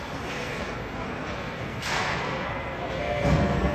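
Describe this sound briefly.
Ice hockey play in a rink.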